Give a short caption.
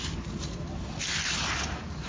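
Dry red dirt crumbling and pouring through bare hands, and fingers raking loose powdery soil. It comes as a series of gritty swishes at irregular intervals, with a couple of sharp little clicks, over a low steady rumble.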